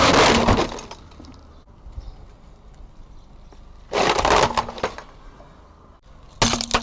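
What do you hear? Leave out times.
A car tyre rolling over and crushing hard plastic objects, a plastic carry case among them. Loud cracking and crunching comes in bursts.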